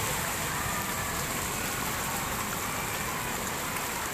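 Floodwater rushing along a narrow alley between houses: a steady rushing noise with a low rumble underneath.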